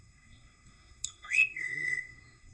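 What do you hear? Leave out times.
Whistling between a caged Psittacula parakeet and the person beside its cage. First come two falling whistles.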